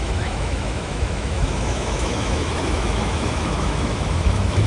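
Fast-flowing floodwater of a swollen river rushing as a steady noise, with a low rumble underneath.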